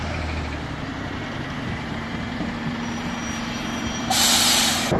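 Heavy diesel vehicle's engine running, with a short, sharp hiss of air brakes about four seconds in.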